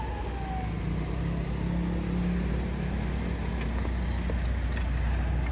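Road traffic: a deep, steady engine rumble from passing vehicles, with a falling whine that fades out within the first second. A few faint knocks of wooden boards being stacked in a car trunk come in the second half.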